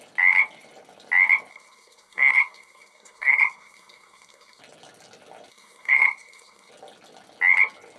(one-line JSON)
{"title": "SMIP RANCH, D.R.A.P., San Mateo County, CA, USA - Frog at the Old Barn", "date": "2014-06-13 00:15:00", "description": "Frog found in metal tub by the \"Old Barn\"", "latitude": "37.36", "longitude": "-122.29", "altitude": "319", "timezone": "America/Los_Angeles"}